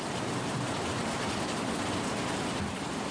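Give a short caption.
Rushing water of a fast river over rocks.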